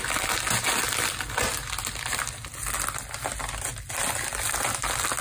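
Plastic poly mailer bag crinkling and rustling as it is handled, with one sharp click about one and a half seconds in.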